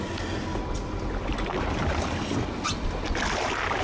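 Boat at sea: a steady low rumble with water washing and splashing, rising to a louder rush of splashing about three and a half seconds in.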